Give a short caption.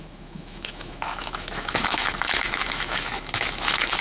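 A crinkly red wrapper around a miniature toy crinkles as fingers work it open, in two long spells after a few faint clicks.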